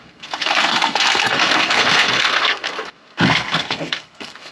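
Black plastic bin bags stuffed with empty drink bottles and cans rustling, crackling and rattling as they are handled and pushed into a car's boot, in three bursts.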